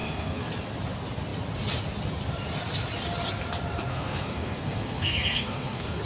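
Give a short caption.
Insect chorus.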